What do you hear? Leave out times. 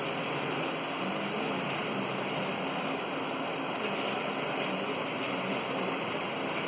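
Steady hiss and hum of room noise from an electric fan, with faint taps of chalk writing on a blackboard.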